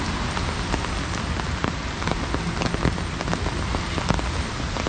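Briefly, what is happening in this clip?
Heavy rain falling steadily, with a low steady rumble underneath.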